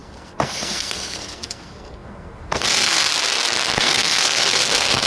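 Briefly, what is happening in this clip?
Weco Elysium 16-shot firework mine battery firing.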